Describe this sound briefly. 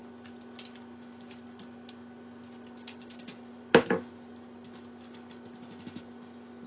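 Scattered clinks of a metal spoon against a plate and bowl.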